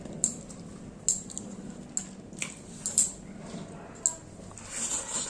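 Close-up wet chewing and lip-smacking of a mouthful of rice and curry eaten by hand, with sharp smacks every second or so and a longer squelchy stretch near the end.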